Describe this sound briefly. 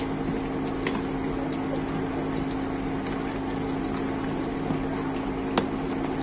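Urad dal vadas sizzling steadily as they deep-fry in hot oil in a kadai, with three sharp clicks of a metal slotted spoon against the pan as they are turned over.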